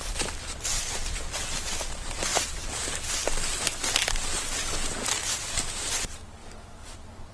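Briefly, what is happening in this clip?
Footsteps walking through dry grass and leaf litter, irregular steps with brushing of vegetation.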